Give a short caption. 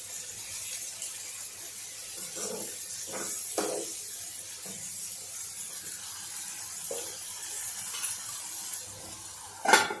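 A steel spoon stirs and scrapes a watery eggplant curry in a non-stick pan over a steady sizzle, in irregular strokes.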